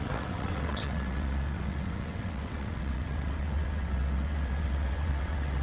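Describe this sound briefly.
2008 Roadtec RX-900 asphalt milling machine's diesel engine running with a steady low drone.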